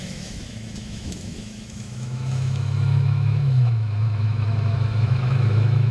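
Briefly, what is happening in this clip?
Kawasaki Ninja 500R's parallel-twin engine running at a steady throttle while riding.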